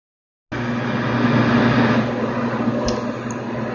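Yaesu FT-890 HF transceiver's speaker giving out steady static hiss from a band with no signals on it, only noise. The hiss starts just under a second in, with a single short click about three seconds in.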